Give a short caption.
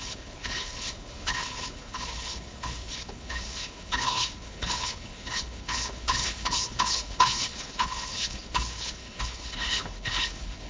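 A bristle paintbrush stroking a dark wood finish onto a wooden cutter base.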